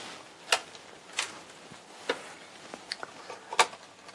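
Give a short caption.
Handling noise as packing material is cleared from a desktop 3D printer: about a dozen irregular sharp clicks and knocks with short rustles in between.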